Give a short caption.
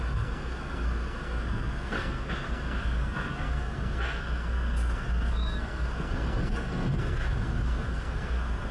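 Metro-North commuter train running, heard from inside the passenger car.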